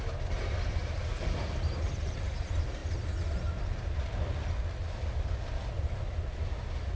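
Loaded covered hopper cars of a freight train rolling past: a steady rumble of steel wheels on the rails.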